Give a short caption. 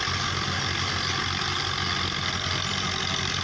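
Fiat 640 tractor's four-cylinder diesel engine running steadily under load while pulling a cultivator through the field, growing louder as the tractor comes closer.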